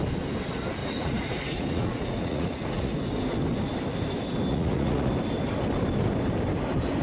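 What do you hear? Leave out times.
Union Pacific double-stack container freight cars rolling past steadily, their wheels rumbling and clacking on the rails. Thin, high-pitched wheel squeals rise above the rumble several times.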